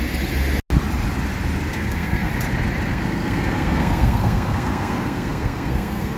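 Steady street ambience: a low rumble of road traffic, with a brief dropout about half a second in.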